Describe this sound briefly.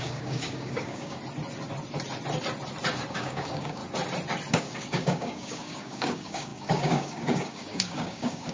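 Irregular clicks, knocks and rustles of things being handled inside a refrigerator, with steel bowls and containers knocking on the shelves.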